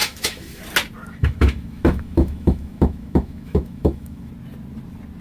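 A few light clicks, then a run of about nine evenly spaced knocks on the wooden bench frame, roughly three a second, stopping about two-thirds of the way through.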